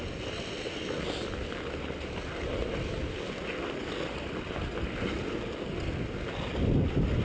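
Wind rushing and buffeting the microphone of a head-mounted GoPro as the wearer skates, mixed with ice skate blades gliding and scraping on the ice. The rushing swells louder about six and a half seconds in.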